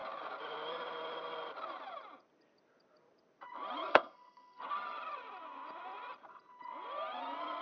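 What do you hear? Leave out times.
Small electric motor and gears of a Kyosho Overland Mini-Z RC truck whining, its pitch rising and falling with the throttle and stopping briefly a few times.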